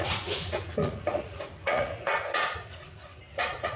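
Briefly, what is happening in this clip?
Ulekan pestle pounding and grinding spice paste in a cobek mortar: irregular knocks against the mortar with scraping strokes in between.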